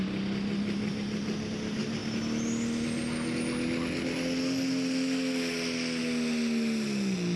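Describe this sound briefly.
John Deere Pro Farm pulling tractor's diesel engine at full power through a pull.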